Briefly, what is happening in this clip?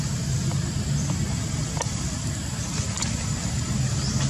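Outdoor background sound: a steady low rumble like a distant engine, with a thin, steady high whine and a few faint clicks.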